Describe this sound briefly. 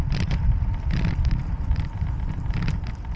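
Wind rumble on the microphone and tyre noise from a bike rolling over cracked asphalt, with scattered clicks and rattles.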